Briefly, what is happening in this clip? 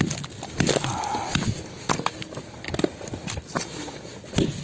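Footsteps crunching on icy, crusted snow.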